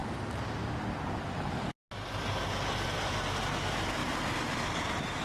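Diesel semi truck running at low speed as the tractor-trailer drives past close by, a steady engine drone with tyre and road noise. The sound cuts out briefly about two seconds in and comes back slightly louder.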